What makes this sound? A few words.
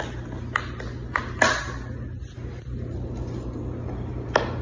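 pop-it toy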